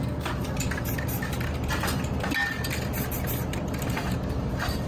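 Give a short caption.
Aerosol spray-paint cans clinking and knocking as they are taken from and set back into the metal can racks, with short hisses of spray paint, over a steady low hum.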